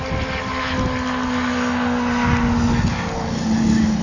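Radio-controlled P-47 Thunderbolt model plane's motor and propeller droning in flight during a low pass, a steady hum that dips slightly in pitch about three seconds in and grows louder toward the end as it comes closer.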